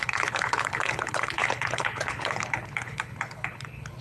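Onlookers clapping: a short burst of applause of many irregular claps that thins out and fades just before the end.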